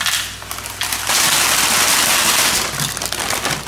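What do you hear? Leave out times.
Crumbled baked seed mix of sunflower and pumpkin seeds poured and brushed off a sheet of baking paper into a wooden bowl.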